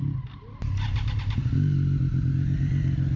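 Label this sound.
motorcycle engine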